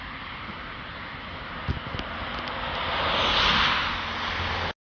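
Road traffic on a four-lane city street: cars passing close by, one swelling up and fading about three and a half seconds in. The sound cuts out for a moment near the end.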